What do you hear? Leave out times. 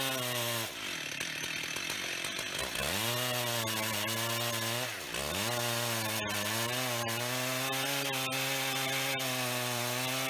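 Stihl MS 880 chainsaw's big two-stroke engine running at full throttle on a chainsaw mill, its ripping chain cutting lengthwise through an oak log.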